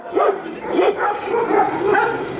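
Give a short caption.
A pack of kennelled shelter dogs barking and yipping together, many voices overlapping in a loud, unbroken chorus.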